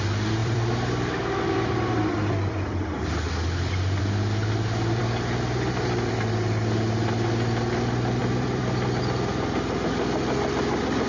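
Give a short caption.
Tiger II tank's engine running as the tank drives on a dirt track, its pitch shifting up and down with the throttle, with people's voices faintly in the background. The sound jumps abruptly several times where shots are cut together.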